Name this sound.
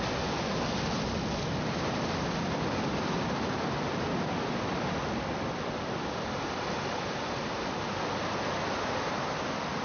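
ocean waves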